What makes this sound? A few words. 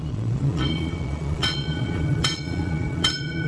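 crossing bell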